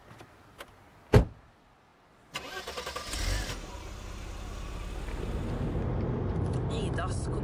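A single loud thump about a second in, then a car engine cranks and starts about a second later and settles into running steadily, slowly getting louder.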